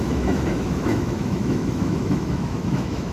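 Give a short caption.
New York City subway train pulling out of the station.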